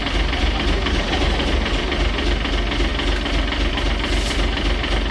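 Heavy truck's diesel engine idling, a steady low throb.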